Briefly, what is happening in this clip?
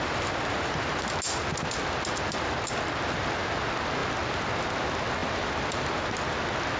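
Steady hiss of rain falling on the forest.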